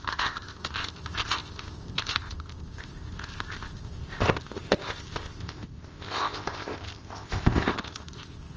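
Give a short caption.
Fingers rummaging through a clear plastic compartment tackle box, small lead split-shot sinkers and metal tackle clicking and rattling against the plastic.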